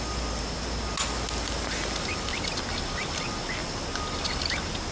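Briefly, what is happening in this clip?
A fishing cast.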